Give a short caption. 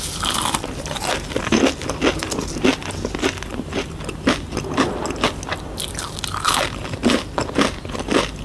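Close-up crunching and chewing of a crispy breaded fried fish piece: irregular crisp crunches with wet mouth sounds.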